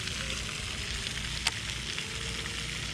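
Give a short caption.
Wind rumbling on the microphone over a steady outdoor hiss.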